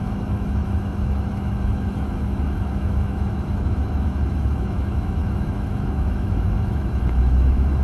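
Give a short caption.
Steady drone inside a Boeing 737-800 cabin as the jet moves slowly on the ground.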